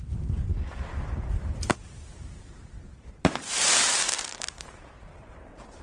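Fireworks going off. A low rumble gives way to a sharp bang about two seconds in, then a louder bang about three and a half seconds in, followed by about a second of hissing crackle that fades away.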